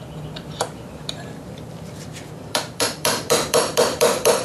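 Ball-peen hammer tapping a steel pin punch, driving a stuck pin out of an engine part that sits on a steel bench block. About halfway in, a fast, even run of sharp metallic strikes begins, about four a second.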